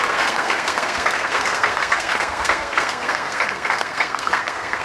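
A large indoor audience applauding steadily, many hands clapping at once in a full hall.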